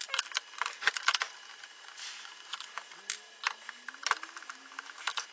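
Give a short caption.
Irregular clicks and taps of a screwdriver and hands working on the plastic case of a Makita battery charger as it is unscrewed and opened.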